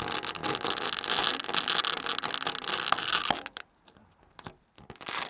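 Camera handling noise: fingers rubbing and scraping on a GoPro camera as it is grabbed, full of small clicks and knocks. The scraping is loud for about three and a half seconds, goes quieter with a few taps, then flares briefly again near the end.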